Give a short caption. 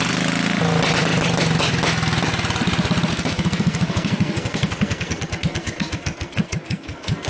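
A garden pulling tractor's small engine running steadily just after a choked start, with evenly spaced firing beats.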